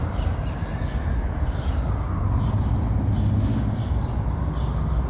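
Small birds chirping, short high notes repeated every half second or so, over a steady low rumble.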